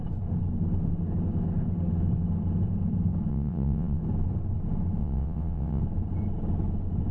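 Nissan Diesel PKG-RA274KAN city bus with its diesel engine running, a steady low drone with little change in pitch.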